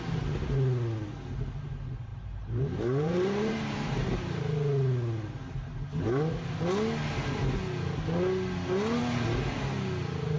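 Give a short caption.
2006 Nissan 350Z's 3.5-litre VQ35DE V6 heard through its stock dual exhaust.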